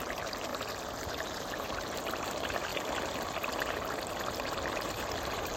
Soundscapes > Nature
Ground beef cooking? Or babbling brook?
Cooking ground beef in a soup pot outside in Nova Scotia. There was a lot of liquid coming out of the ground beef. So it sounds like a babbling brook. Or a cauldron. Or probably a lot of other things. This is my own sound that I recorded. I used my cell phone to record it... which I know isn't very fancy but, using my zoom microphone kept picking up the wind (I was cooking outside.)
babbling, beef, brook, cauldron, cooking, flowing, gurgle, magic, stream, water, witch